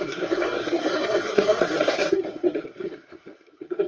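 Steady rush of air and fan noise from the venturi valve test ductwork as the duct static pressure is raised. The hiss cuts off suddenly about two seconds in, leaving a fainter, lower noise.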